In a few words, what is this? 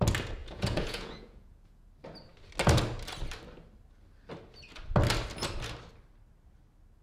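door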